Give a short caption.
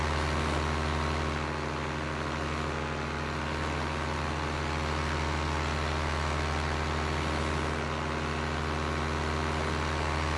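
Paramotor's backpack engine and propeller running steadily in flight, with a dense, even engine hum.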